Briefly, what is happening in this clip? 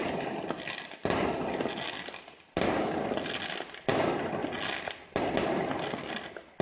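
Fireworks display.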